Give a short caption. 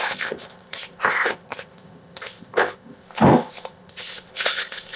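Foil trading-card packs crinkling and being torn open, with a cardboard card box handled and cards sliding, as irregular rustles with a few sharp clicks. A low steady hum runs underneath.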